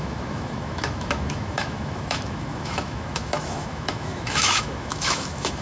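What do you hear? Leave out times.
Steel mason's trowel tapping and scraping on concrete slump blocks and on a mortar board while mortar is spread and scooped.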